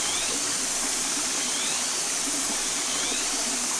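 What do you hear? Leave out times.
Steady rush of a shallow, rocky forest stream.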